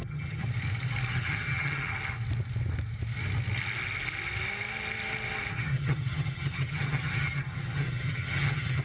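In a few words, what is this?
car engine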